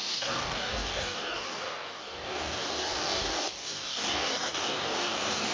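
Belt sander running over pine boards, then a table saw cutting through pine boards, its motor and blade running steadily under the cut.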